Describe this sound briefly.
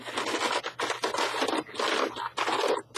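Latex twisting balloons rubbing and scraping against each other as they are handled and rolled into the body of a balloon sculpture, in irregular strokes.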